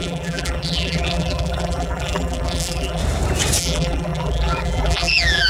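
Amazon parrots calling from an aviary: scattered short chirps and whistles, then near the end a loud squawk that falls in pitch.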